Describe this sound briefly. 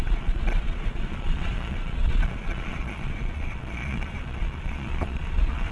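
Wind rushing over the microphone of a camera on a road bike descending at speed, with a low rumble of tyres on asphalt.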